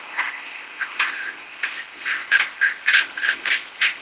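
Carl Zeiss Tessar 50mm f/2.8 lens being screwed into an M42 adapter ring by hand: metal-on-metal scraping and clicking of the threads, a run of short irregular clicks and scrapes that come thicker near the end.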